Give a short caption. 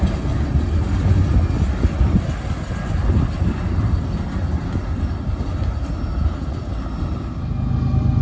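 Freight cars rumbling and clacking over the rail joints as a train rolls past.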